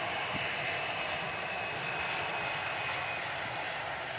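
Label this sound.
jet engine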